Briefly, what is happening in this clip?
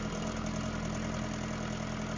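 Four-cylinder diesel engine of a generator set running steadily.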